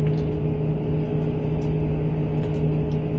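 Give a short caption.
A steady machine hum holding two low tones, with faint soft scrapes and ticks from a metal spoon spreading vegetable-and-yogurt filling over buttered bread.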